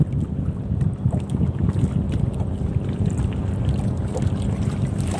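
Wind buffeting the microphone in a small boat at sea: a steady, loud low rumble.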